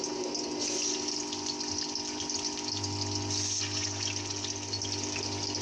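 Marinated chicken leg pieces frying in hot oil in a cast-iron kadai: a steady dense sizzle and crackle of spitting oil. The sizzle surges about three and a half seconds in as another leg piece goes into the oil, and a low hum joins underneath about three seconds in.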